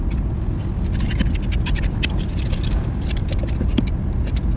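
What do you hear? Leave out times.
Utility-knife blade scraping dried residue off a cast aluminium motorcycle bracket in quick repeated strokes, over a steady low rumble.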